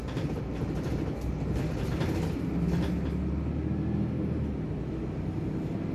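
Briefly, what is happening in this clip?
VDL Citea CLF 120 city bus heard from inside the cabin, its diesel engine and drivetrain running under way with a steady low drone.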